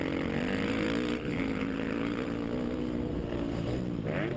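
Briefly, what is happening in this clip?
Dirt bike engine revving up and down as the rider works the throttle and gears around a motocross track, its pitch rising and falling over and over, with a few sudden drops.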